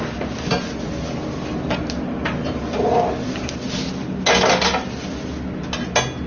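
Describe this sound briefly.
Unpacking a bubble-wrapped side table: plastic wrap rustling and hard parts knocking and clattering as they are handled. The knocks come irregularly.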